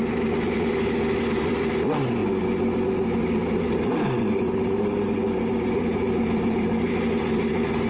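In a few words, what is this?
motorcycle engine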